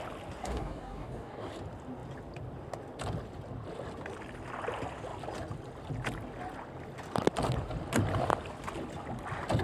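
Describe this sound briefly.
Small fishing boat on the water: a steady wash of water and wind noise.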